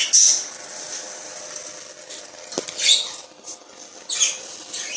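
Budgerigars chirping in short, high, squeaky bursts, loudest just after the start, with one small sharp click about halfway through.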